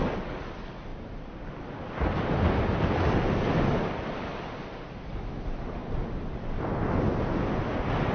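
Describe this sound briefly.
Ocean surf.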